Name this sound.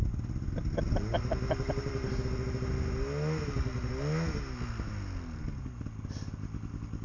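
snowmobile engine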